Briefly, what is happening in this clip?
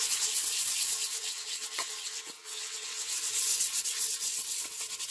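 Hand sanding with sandpaper on a cured epoxy-and-glitter coat on a stainless steel tumbler.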